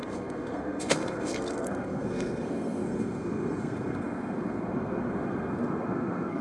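Low, steady rumble of a distant engine, slowly growing louder, with one short sharp click about half a second in.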